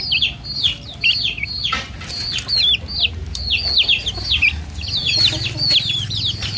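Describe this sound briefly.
A flock of young chickens peeping without a break: rapid, high-pitched chirps that each drop in pitch. A few short knocks come in among them.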